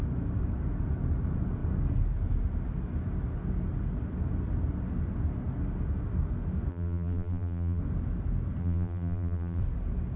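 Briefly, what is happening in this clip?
Inside a moving car's cabin: a steady low rumble of engine, tyres and road noise while driving in traffic.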